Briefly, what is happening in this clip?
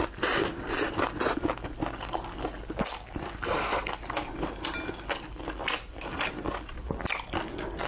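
Close-miked eating: crunching bites and chewing of a crisp sesame flatbread.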